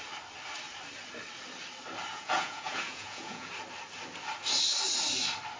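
Hands rubbing dampened semolina between the palms, rolling it into small grains for berkoukes: a continuous gritty rustle of grains, with a louder hissing stretch about four and a half seconds in.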